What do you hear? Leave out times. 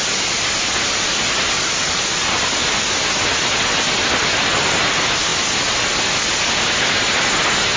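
Heavy wind rushing over the microphone of a phone filming from a moving vehicle at speed, mixed with vehicle and road noise.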